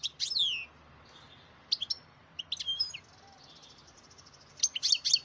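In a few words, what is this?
songbird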